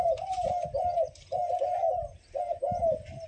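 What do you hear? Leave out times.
Spotted doves cooing, one coo phrase after another with only a few short pauses. It is a young decoy dove starting to answer a rival in a cooing contest. Faint clicks come from the cages.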